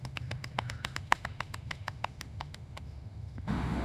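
A run of sharp, quick clicks that gradually slow down, about nine a second at first and about five a second by the end, stopping about three seconds in.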